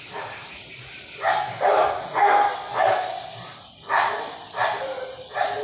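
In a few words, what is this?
dog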